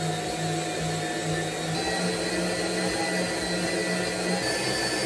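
Electric stand mixer running steadily at medium-high speed, its whisk beating egg whites and hot syrup into a thick marshmallow meringue.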